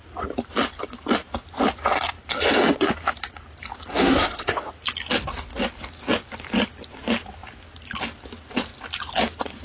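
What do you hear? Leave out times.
Close-up chewing of a mouthful of jjajangmyeon with cabbage kimchi, the kimchi giving many short crisp crunches.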